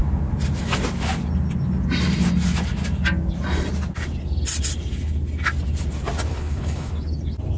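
Socket wrench clicking and scraping against an oil drain plug as it is fitted and worked, in scattered irregular clicks, over a low steady rumble.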